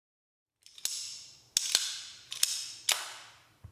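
Paragon automatic switchblade knife snapping, five sharp metallic clicks each with a brief ringing tail.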